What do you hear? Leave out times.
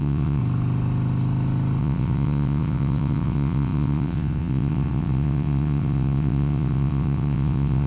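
1996 Harley-Davidson XLH883 Sportster's air-cooled 883 cc V-twin under way.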